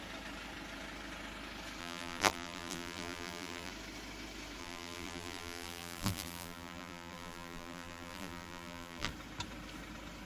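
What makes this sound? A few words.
van engine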